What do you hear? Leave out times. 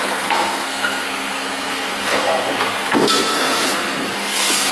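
Vertical form-fill-seal packaging machine running with a steady hum.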